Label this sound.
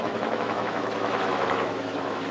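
engine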